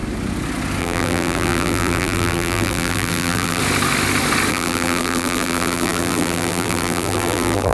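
Viking Honda conversion aircraft engine running steadily, turning its propeller during a tied-down static thrust run. Near the end, loud gusty wind noise on the microphone breaks in.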